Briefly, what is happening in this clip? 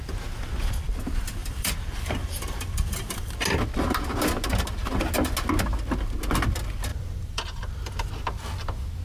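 Scattered small clicks, taps and rubbing as a copper brake line is fed along under a car and its fitting is threaded into the rear brake connection.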